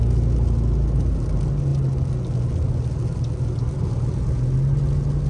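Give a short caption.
Car cabin noise while driving: a steady low drone of engine and tyres on the road, the hum shifting a couple of times.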